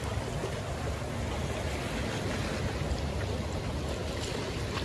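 Small waves of a calm sea lapping and trickling among the rocks of a breakwater: a steady wash of water with faint scattered splashes over a low rumble.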